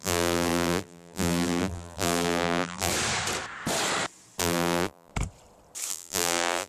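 A string of Czech firecrackers going off one after another: about ten loud bangs roughly a second apart, with one short sharp crack among them. The bangs are loud enough to overload the recording, and the sound stops abruptly near the end.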